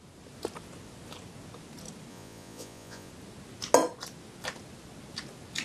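A person chewing a mouthful of instant fried noodles, with scattered short clicks of a fork and spoon in the bowl and a louder clatter about four seconds in.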